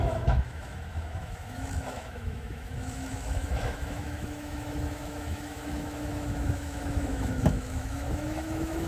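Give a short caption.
A machine's engine working under changing load, with a steady whine whose pitch sags and recovers over and over.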